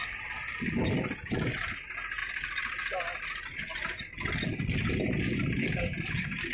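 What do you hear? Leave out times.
An old farm tractor's engine running while the tractor is driven across a ploughed field, its low rumble swelling and easing in irregular surges.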